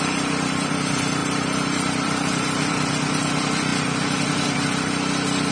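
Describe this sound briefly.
Concrete poker vibrator running with a steady drone as its flexible shaft is worked through wet concrete.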